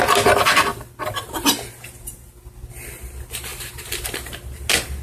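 Scratching and rustling as small objects are handled close to the microphone, in short bursts in the first two seconds, then one sharp click near the end.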